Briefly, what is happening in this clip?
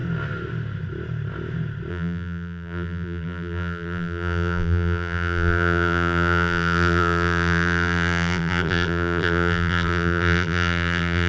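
Vintage 200cc-class three-wheeler's small single-cylinder engine ticking over.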